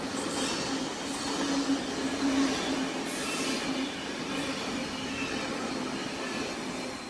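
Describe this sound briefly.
Sydney Trains K set double-deck electric train passing at speed through the station without stopping.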